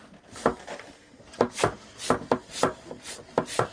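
Hand-operated Seago vacuum oil extractor being pumped: a series of plunger strokes, each a sharp knock, about two a second. The strokes are building suction to draw engine oil up through the dipstick tube.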